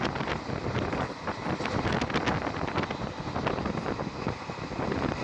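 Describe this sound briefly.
Passenger train running at speed, heard from an open coach door: a steady rush of air and track noise, with frequent sharp clicks from the wheels on the rails.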